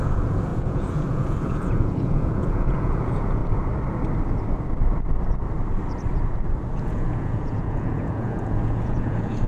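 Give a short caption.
Propeller aircraft engine running, a continuous drone heard outdoors at an airfield.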